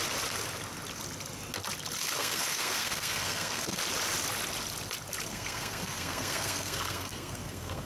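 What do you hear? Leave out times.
Water splashing around a sea kayak being rolled.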